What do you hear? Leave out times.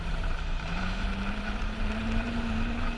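Yamaha Apex snowmobile's four-stroke engine running under way. Its pitch rises and falls repeatedly as the throttle is eased and opened, over a heavy, steady low rumble.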